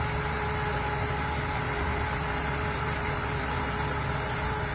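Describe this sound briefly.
Engine of a tracked multi-arm trenching machine, carrying a row of backhoe arms, running steadily while the arms dig, with a steady whine over the engine noise.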